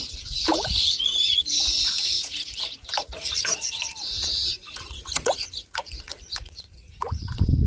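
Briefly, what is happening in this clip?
Water splashing and dripping around a plastic bottle trap bobbing in a pond, heard as many small sharp drips and clicks over a steady high hiss, with a few short bird calls.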